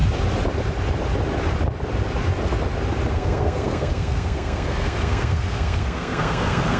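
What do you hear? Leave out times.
Wind rushing over the microphone with road noise from a moving vehicle.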